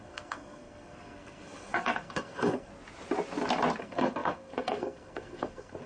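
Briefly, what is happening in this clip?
Plastic power adapters, plugs and cables being handled and plugged into a power strip.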